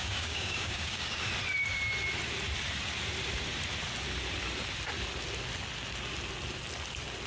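Steady rain falling. About one and a half seconds in comes a brief whistle that falls in pitch and then holds, and a couple of sharp taps follow later.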